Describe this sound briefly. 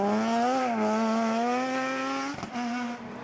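Nissan 370Z rally car's engine driven hard on a rally stage, its pitch climbing under acceleration and dropping back at gear changes and lifts. It comes in several separate passes, with abrupt changes where one pass gives way to the next.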